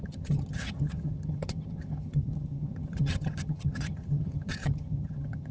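Paper raffia yarn crackling and rustling faintly in short, irregular scratches as a crochet hook pulls loops through the stitches.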